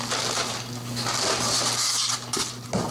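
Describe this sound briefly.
Plastic packaging bags crinkling and rustling while drum-rack hardware is unwrapped and a cardboard insert is pulled from the box, with frequent small clicks and clinks of metal parts. A steady low hum sits underneath.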